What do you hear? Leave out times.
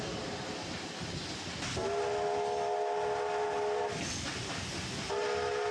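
A steam locomotive's whistle sounds a chord of several notes at once in about ten blasts, some long and some short, heard from a carriage behind it, with the train's wheels clattering on the rails underneath.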